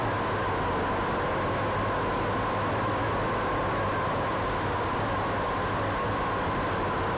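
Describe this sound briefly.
Quadcopter drone's motors and propellers whining loudly, picked up by the camera mounted on the drone itself; a steady rushing hum with a whine whose pitch wavers slightly as the drone manoeuvres.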